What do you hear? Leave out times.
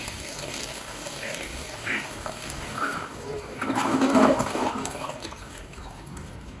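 A Briggs Altima elongated tank toilet flushing.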